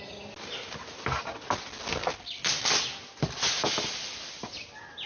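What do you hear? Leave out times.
Branches and leaves of a breadfruit tree rustling and cracking as a climber works through it picking fruit.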